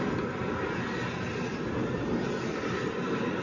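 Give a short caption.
Tracked armoured vehicles, M1 Abrams tanks, running.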